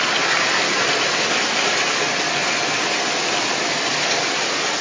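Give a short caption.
OO-gauge model train running past on sectional track, its wheels rattling steadily over the rail.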